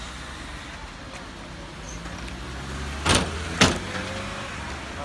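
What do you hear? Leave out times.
Two loud bangs of an ambulance's rear doors being shut.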